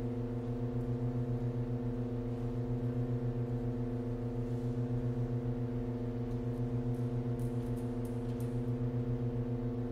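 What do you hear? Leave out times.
Pipe organ holding a sustained chord of several steady low and middle tones.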